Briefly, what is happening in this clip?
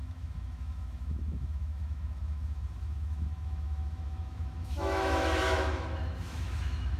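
Florida East Coast Railway GE ES44C4 diesel locomotives approaching and passing, their low rumble growing steadily louder.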